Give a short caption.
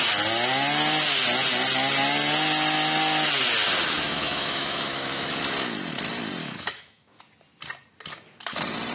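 Small two-stroke petrol brush cutter engine revved up and held at high revs.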